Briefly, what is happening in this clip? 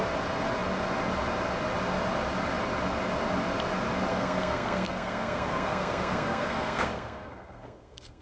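Hampton Bay ceiling exhaust fan running with a steady hum.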